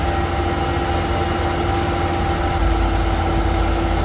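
Steady low background hum with a faint held tone, and a few faint light clicks about a second in and again about three seconds in.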